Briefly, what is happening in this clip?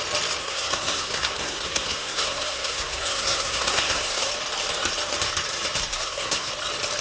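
Schoenner gauge 2 tinplate live-steam locomotive running on tinplate track: a steady, fast mechanical clatter of its small steam engine and wheels.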